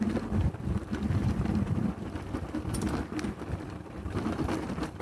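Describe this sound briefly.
Wooden plank boardwalk being crossed: irregular low knocks and thuds from the loose boards.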